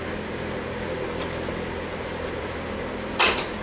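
Steady low electrical hum in a shop room. About three and a half seconds in, one short loud burst of noise, then a smaller one just before the end.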